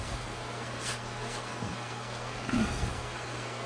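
Metal lathe running steadily with its chuck spinning, a constant hum. There are a couple of faint clicks about a second in.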